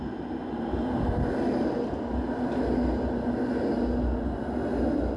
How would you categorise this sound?
Sound effects > Vehicles